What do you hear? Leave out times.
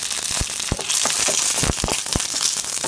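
Dried red chillies, curry leaves, mustard seeds and urad dal frying in hot coconut oil in a pan as they are stirred: a steady sizzling hiss with frequent sharp crackles and pops.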